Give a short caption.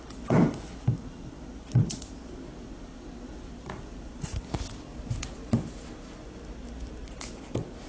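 Handling noise close to a phone's microphone: scattered light taps and clicks of small items being picked up and set down.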